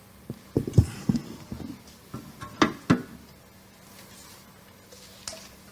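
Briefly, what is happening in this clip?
Handheld microphone being handled and put down.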